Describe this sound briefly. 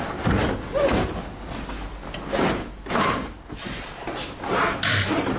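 Moulded car carpet with its felt underlay being pulled and dragged out of a BMW E30's front footwell: irregular scraping, rustling and dull knocks as it is forced loose from a tight fit behind the heater box.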